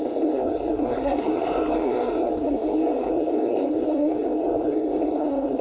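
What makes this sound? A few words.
rumble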